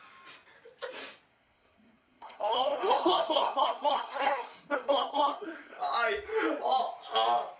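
Two young men laughing and making wordless vocal reactions right after biting into Bean Boozled jelly beans, loud and almost continuous from about two seconds in.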